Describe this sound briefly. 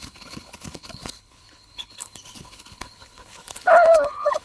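Beagle and American foxhound digging at an armadillo burrow, panting hard and scratching at the soil. They give four short, high whines.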